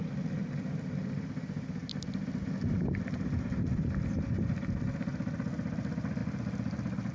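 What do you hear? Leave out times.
A Farsund sloop's engine running steadily while the boat moves slowly, still working after 30 years laid up ashore.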